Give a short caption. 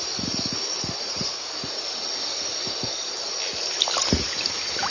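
Hand dip net swept through shallow river water and lifted out: sloshing, splashing and dripping.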